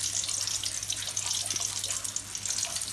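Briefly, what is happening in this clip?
Whole small shrimp deep-frying in hot oil in a wok.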